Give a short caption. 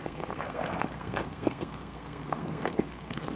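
Close-miked biting and chewing of a nori-wrapped rice ball (onigiri), with many quick, irregular crackles and clicks of the mouth and food.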